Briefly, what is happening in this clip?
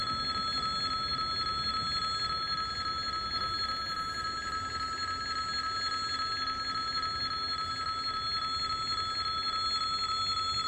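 Railway level-crossing warning bell ringing continuously with a steady, high-pitched tone, signalling that a train is approaching and the crossing is closed.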